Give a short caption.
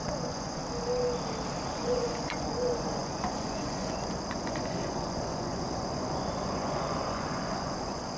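Steady, high-pitched insect chorus droning without a break.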